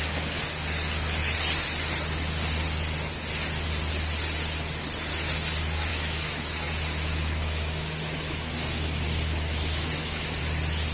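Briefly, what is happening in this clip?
Motorboat engine running steadily at speed, a constant low drone, with water rushing and splashing along the hull and wake. Wind noise swells and fades over it.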